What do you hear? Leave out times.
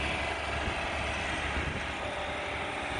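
John Deere 4020's gasoline inline six-cylinder engine running at low speed as the tractor is driven.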